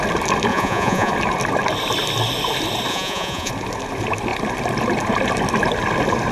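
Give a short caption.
Underwater noise from a GoPro in its housing on a scuba dive: a steady watery rush.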